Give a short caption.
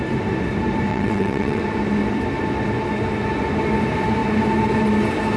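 A train running past on the track: a steady low rumble with a steady high whine over it, growing slowly louder.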